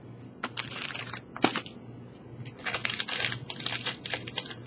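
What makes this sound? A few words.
foil wrapper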